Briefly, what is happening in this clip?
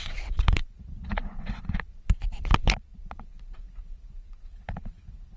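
Scratchy rubbing and knocking handling noise from a hand-held camera carried up a yacht's companionway steps.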